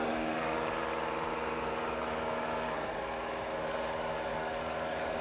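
Silamat dental amalgamator running, shaking a glass hybrid (Equia Forte) restorative capsule at high speed to mix it: a steady mechanical buzz.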